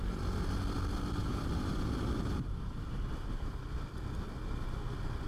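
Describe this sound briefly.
KTM RC sport bike riding at highway speed, its engine running under heavy wind noise on the rider-mounted microphone.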